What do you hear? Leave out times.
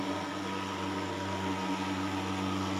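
Portable pulse-jet thermal fogging machine running with a steady, loud drone as it blows out insecticide fog against mosquitoes.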